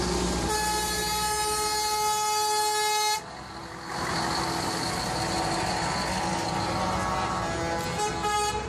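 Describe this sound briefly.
Heavy truck air horns sounding as the trucks drive past.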